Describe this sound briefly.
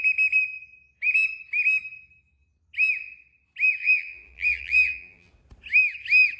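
A person whistling short rising-and-falling notes, in quick runs of two or three, to call a young Alexandrine parakeet to fly to the hand.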